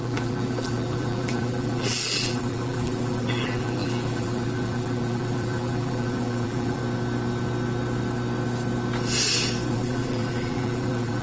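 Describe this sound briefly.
Steady electrical hum made of several constant tones.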